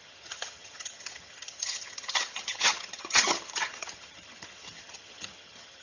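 Foil wrapper of a football trading-card pack being torn open and crinkled by hand. It gives a run of short crackling tears over a few seconds, the loudest about three seconds in.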